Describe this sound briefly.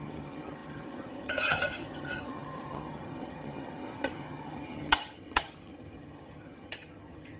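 A serving spoon clinks and taps against a metal pot and a ceramic plate while rice is spooned out: about half a dozen separate clinks.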